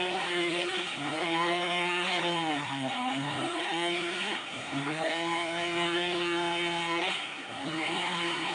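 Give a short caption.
Chainsaw cutting into a large trembesi log.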